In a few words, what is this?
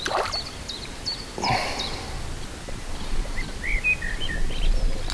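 bird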